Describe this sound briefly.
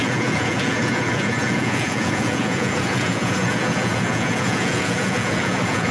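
Two-colour stack-type flexographic printing press, its colour stations gear-driven, running at about 147 metres per minute with a kraft paper web feeding over its rollers. It makes a steady, dense mechanical din with a few faint steady tones above it.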